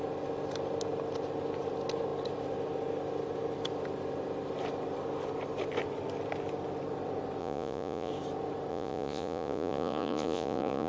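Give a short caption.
A steady mechanical hum.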